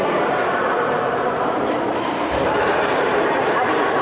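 Many people talking at once in a sports hall: a steady chatter of overlapping voices, with high-pitched girls' voices among them.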